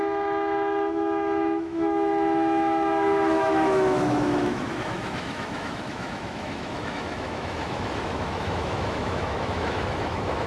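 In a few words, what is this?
train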